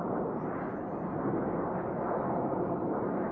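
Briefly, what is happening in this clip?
Steady roar of the Snowbirds' CT-114 Tutor jet engines as the formation flies its display overhead, swelling slightly now and then.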